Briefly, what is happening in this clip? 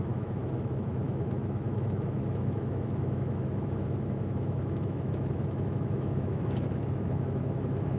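Steady low drone of a truck's diesel engine and tyre noise, heard from inside the cab while cruising on a motorway.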